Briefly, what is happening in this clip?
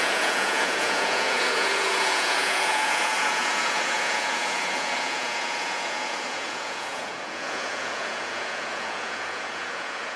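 Class 150 Sprinter diesel multiple unit pulling out and running away along the track, a steady rumble of its underfloor diesel engines and wheels on the rails.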